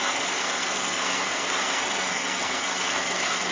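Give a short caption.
Yamaha EF2800i inverter generator's single-cylinder four-stroke engine running steadily.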